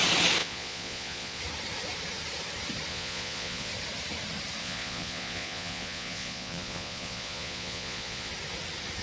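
Water pouring down a concrete dam spillway, a loud, even rush that cuts off abruptly under half a second in. A much quieter, steady rushing hiss of water follows.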